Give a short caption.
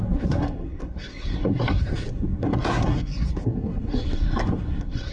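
Fishing reel being cranked against a hooked fish, its mechanism whirring and squeaking unevenly under load.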